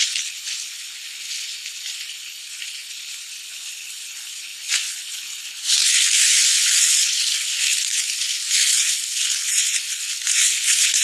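Dry leaf litter crackling and rustling under footsteps, with a few sharp clicks; it gets louder about two-thirds of the way in. The sound is thin, with no low end at all.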